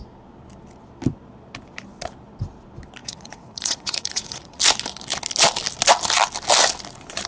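A few light clicks, then from about four seconds in a foil trading-card pack wrapper of 2018 Panini Certified Football being torn open, crackling and crinkling in a dense run until just before the end.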